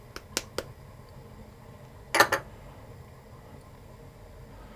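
A few light clicks, then a louder double clink about two and a half seconds in: small dishes knocking against a mixing bowl as dry ingredients are tipped into it.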